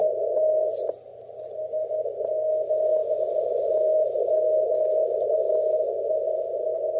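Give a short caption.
Icom IC-7300 receiver audio through a speaker: a weak Morse code (CW) beacon keyed as a faint tone just above a narrow band of hiss, passed by a 450 Hz filter.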